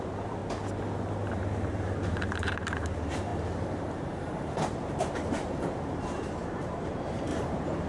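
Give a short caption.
Steady low hum of indoor airport-terminal ambience, with a few light clicks and knocks scattered through it.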